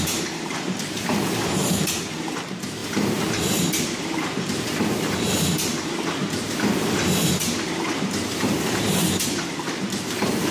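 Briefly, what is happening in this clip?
Heidelberg Cylinder SBG die-cutting press running.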